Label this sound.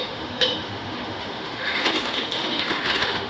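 simmering liquid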